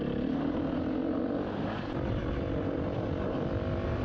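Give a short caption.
Enduro dirt bike engine being ridden hard, revving up and down through the gears.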